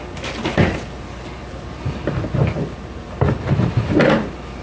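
Hand wiping an LG G5 display panel with a cloth on a towel: soft rubbing and rustling in short bursts, with a knock just before a second in and a louder flurry about four seconds in.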